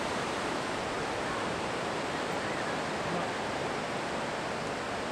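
Ocean surf breaking and washing onto a sandy beach: a steady, even rush.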